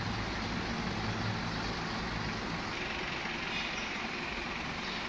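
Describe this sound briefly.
Engine of a 1.5-tonne counterbalance forklift running steadily at low speed as the truck is driven slowly through a cone course.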